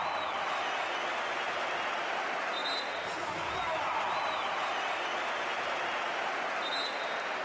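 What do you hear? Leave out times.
Basketball arena game sound: steady crowd noise with sneakers squeaking in short chirps on the hardwood court and a ball bouncing.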